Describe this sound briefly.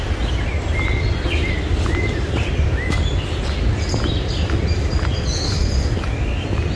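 Outdoor ambience: wind rumbling on the microphone.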